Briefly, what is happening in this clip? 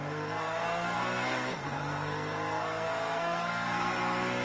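Porsche 718 Cayman GT4 Clubsport's flat-six race engine heard from inside the cockpit, accelerating hard at full throttle.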